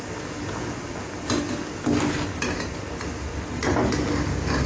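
Metal utensils knocking and clinking against a small stainless steel saucepan as boiling water spinach is stirred and lifted. There are about half a dozen sharp clinks, the loudest about two seconds in.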